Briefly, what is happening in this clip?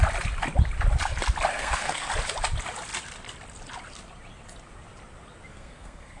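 Splashing in a shallow rocky stream as someone wades barefoot and reaches into the water, irregular splashes over the running trickle of the stream.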